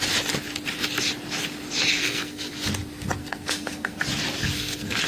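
Soft rustling of paper and plastic packaging being handled and moved about on a table, with a few light clicks and taps in the middle, as someone searches through the items. A faint steady hum sits underneath.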